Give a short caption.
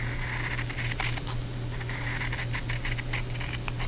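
Sewing scissors snipping around a circle through two layers of cotton fabric: a run of faint short snips with fabric rustle.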